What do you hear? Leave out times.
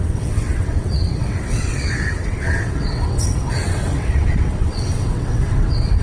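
Crows cawing now and then over a steady low outdoor rumble, with a few sharp clicks.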